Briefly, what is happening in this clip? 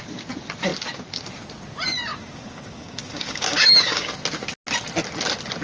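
A flock of American white ibises pecking stale popcorn off sandy ground: a steady patter of small clicks and scrapes from their bills, like ducks dabbling as they eat. A few short high bird chirps come through.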